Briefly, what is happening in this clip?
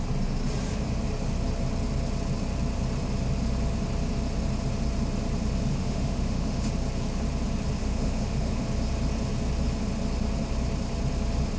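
SOR NB12 city bus running, heard from inside the passenger cabin as a steady engine and drivetrain drone with a constant hum.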